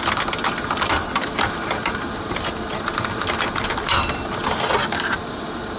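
Irregular sharp clicks and scrapes of a screwdriver levering circuit boards up out of their plastic clips and connectors inside a Technics SU-X502 amplifier, with a quick run of clicks near the end.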